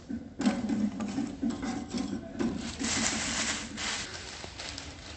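Lumps of charcoal being placed and shifted by hand in a steel grill box, scraping and knocking against each other and the metal grate.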